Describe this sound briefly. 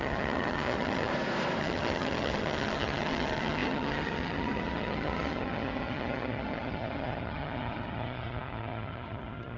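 Airbus Beluga XL's twin Rolls-Royce Trent 700 turbofans flying low overhead.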